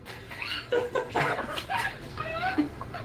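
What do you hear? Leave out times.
Two women laughing together in irregular bursts.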